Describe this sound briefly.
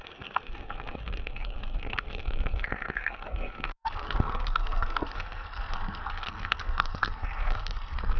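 Water sloshing and splashing around a paddled kayak, with many small splashes and a steady low rumble underneath.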